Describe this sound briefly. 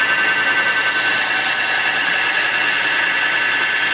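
Mini wood lathe running with a steady whine while a turning chisel cuts a spinning wooden cylinder, giving a continuous hissing scrape.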